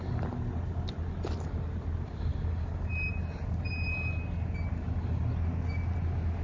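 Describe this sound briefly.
Diesel engine of a Tata Novus 6x4 concrete mixer truck running low and steady as the truck drives slowly away.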